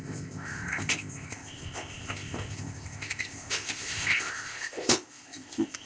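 Eggs cracked open with a knife and emptied into a steel plate: a few light clicks and taps of knife and shell against metal, over a steady low background hum.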